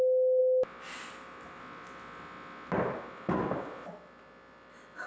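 A loud edited-in beep, one steady pure tone, for about a second at the start. Then a low hum, with two heavy thumps about two and a half seconds in as sticky bread dough is kneaded on the counter.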